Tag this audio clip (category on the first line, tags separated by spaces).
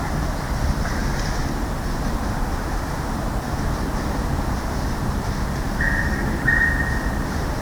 Soundscapes > Nature
alice-holt-forest weather-data soundscape data-to-sound natural-soundscape artistic-intervention Dendrophone sound-installation phenological-recording field-recording modified-soundscape